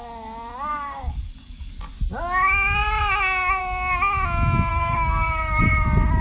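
Tabby cat yowling in long drawn-out meows: one call ends with an upward bend about one and a half seconds in, then after a short pause a second, longer call slowly falls in pitch. A low rumbling noise runs underneath in the second half.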